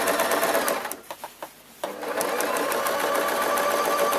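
Electric domestic sewing machine stitching a long seam in a strip of fabric, its motor hum laced with rapid needle ticks. It stops for about a second, a second in, then starts again and runs steadily.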